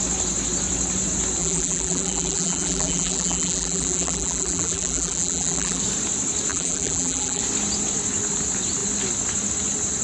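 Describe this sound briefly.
A steady, high-pitched chorus of insects droning without a break, with a fainter, lower insect tone running alongside.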